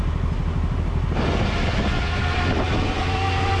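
Yamaha Fazer 800 motorcycle's inline-four engine running while riding, a steady low pulsing drone. About a second in the engine and road noise grow fuller.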